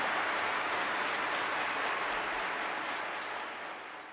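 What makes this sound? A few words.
applause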